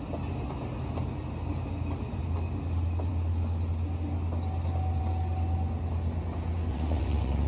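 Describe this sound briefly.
Passenger train coaches rolling past on the rails: a steady low rumble of wheels on track with faint scattered clicks.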